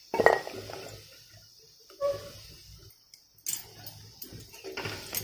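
Drumstick pieces in boiling water in a kadai, with a sharp knock about half a second in; from about three and a half seconds in, a wooden spatula stirs and scrapes them in the pan with repeated clicks.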